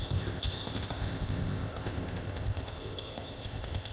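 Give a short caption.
Sneakers squeaking and footsteps landing on a sports-hall floor during quick side-steps against a resistance band: many short knocks and brief high squeaks that keep coming and going.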